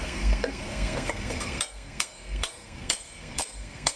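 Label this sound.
hammer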